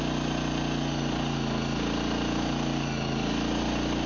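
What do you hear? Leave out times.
Shed mover's engine running steadily under way.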